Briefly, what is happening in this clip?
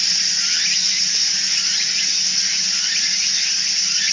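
Steady, high-pitched insect chorus.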